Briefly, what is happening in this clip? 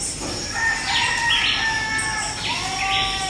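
Forest ambience: a steady high-pitched tone throughout.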